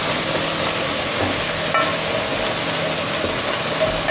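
Steady frying sizzle as seared shrimp are moved from a hot ribbed grill pan into a pot of cooking onions. There is a sharp click of a utensil on the pan about one and a half seconds in and two more near the end.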